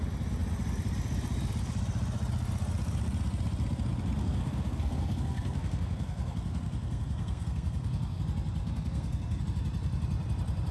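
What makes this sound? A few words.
ATV engine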